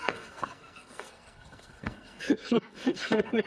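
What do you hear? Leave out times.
Two men laughing.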